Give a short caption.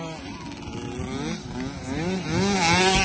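Small dirt-track racing motorcycles' engines revving up and down as they ride past close by.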